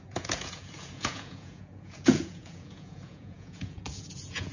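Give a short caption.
Plastic air-column cushion packaging crinkling, crackling and tearing as it is cut open with scissors and pulled off a cardboard box. The noise comes in irregular bursts.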